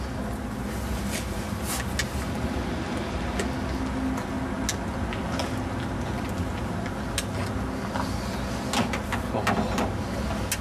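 Steady low hum of a car engine idling, with scattered sharp clicks and scrapes of a wire hanger being worked down between a car's window and door to reach the lock, several of them close together near the end.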